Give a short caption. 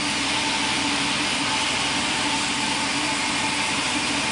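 Vertical band sawmill running steadily while a plank is fed through the blade and ripped lengthwise: a continuous even machine drone with a steady tone in it and no breaks.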